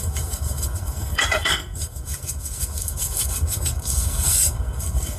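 Two quick clinks of a ceramic serving platter about one and a half seconds in, each ringing briefly, as the rack of raw spare ribs is handled and turned over on it. Softer rustling of handling follows about four seconds in, over a low steady hum.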